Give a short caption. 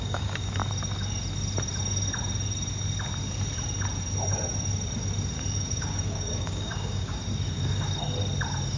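Footsteps crunching on dirt and gravel at an irregular walking pace, over a steady high trilling of night insects.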